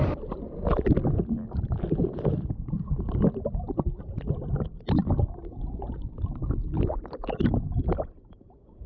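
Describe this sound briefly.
Shallow seawater splashing and sloshing close to the microphone as a hooked tarpon is held in the surf and let go, with many sharp knocks and slaps.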